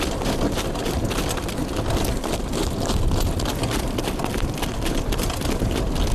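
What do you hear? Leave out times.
A harness horse's hoofbeats and the rumble of the sulky rolling over the track, mixed with wind rushing over the driver's microphone.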